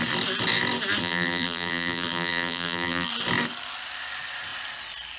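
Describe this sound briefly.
Proxxon long-neck mini angle grinder fitted with a King Arthur's Tools 50 mm, 8-tooth mini chainsaw carving disc, cutting into a wood block.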